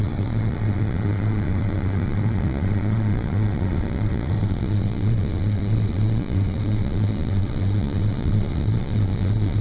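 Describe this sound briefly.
Case IH 7120 combine heard from inside its cab while harvesting corn: a steady low drone of the engine and threshing machinery.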